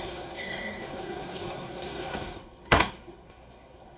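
Microwave oven beeping to signal that the heating time is up, over tap water running for about two and a half seconds; a single sharp click follows about two and a half seconds in.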